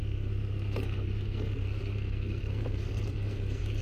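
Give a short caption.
Motorcycle engine running steadily at low revs, a low even hum, as the bike rolls slowly over gravel, with scattered small clicks.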